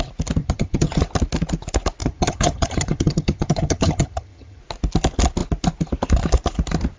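Typing on a computer keyboard: a quick, uneven run of keystrokes with a brief pause about halfway through.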